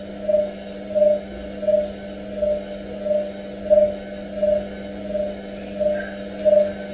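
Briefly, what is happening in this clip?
Hotpoint Ariston Aqualtis front-loading washing machine running with its drum turning slowly.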